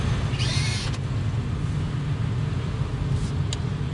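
Steady low rumble of a car driving, heard from inside the cabin. A short click comes near the end as a hand works the dashboard controls.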